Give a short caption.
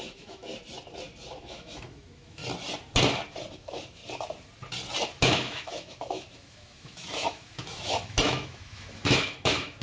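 Chicken fried rice stir-frying in a large black wok over a gas flame: sizzling, with a metal ladle scraping and clanking against the wok.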